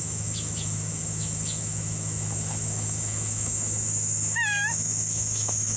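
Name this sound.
cat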